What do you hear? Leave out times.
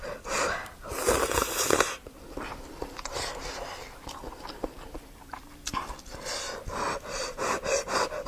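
Noodles slurped into the mouth in several breathy bursts.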